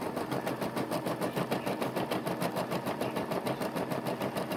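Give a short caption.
Brother SE425 embroidery machine stitching a butterfly design into quilted cotton fabric held in its hoop: a rapid, steady mechanical clatter of the needle stroking up and down, running evenly without a break.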